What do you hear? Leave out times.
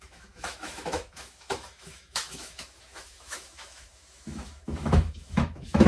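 Packaging being handled during unboxing: scattered rustles and light knocks.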